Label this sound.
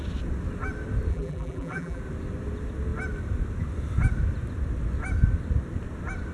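goose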